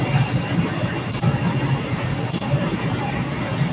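Two short, faint double clicks of a computer mouse about a second apart, with a fainter click near the end, over near silence.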